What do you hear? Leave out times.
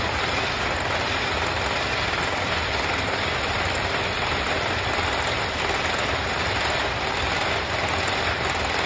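Ball chain making machine running, a steady, dense mechanical clatter as it feeds and forms the wire.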